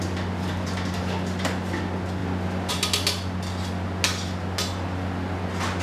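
Metal spatula and ladle clanking against steel cooking pans while stirring: a quick cluster of clanks about two and a half seconds in, then single knocks a little later, over the steady low hum of a commercial kitchen.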